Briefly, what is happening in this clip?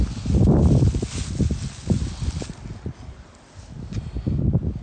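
Handling noise from a phone camera being moved and set in place: bursts of rubbing and rustling against clothing, a bag and loose shale.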